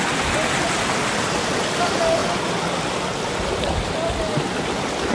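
Steady rush of flowing water, an even noise that holds throughout, with faint distant voices over it.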